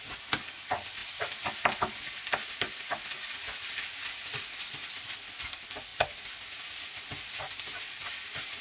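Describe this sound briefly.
Potato filling with green onion and coriander sizzling as it fries in a pan. A wooden spatula scrapes and taps against the pan as it is stirred.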